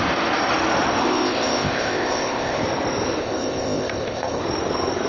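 Distant jet engine noise of a departing Boeing 767-300 climbing away, a steady rushing sound that slowly fades. Under it is a constant high-pitched insect trill.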